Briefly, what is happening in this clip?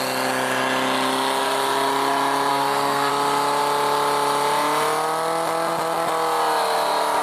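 Portable fire pump's petrol engine running flat out at a steady high note, driving water through the hoses to the nozzles.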